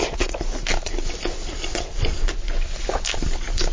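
Close-miked chewing of a bite of Big Mac: irregular clicks and soft crunches of mouth and food, a little louder a little after three seconds in.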